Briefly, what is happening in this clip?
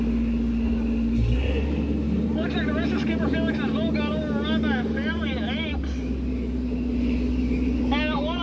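Steady low hum and rumble of the tour boat's motor. Over it run voices or calls whose pitch wavers rapidly, on and off.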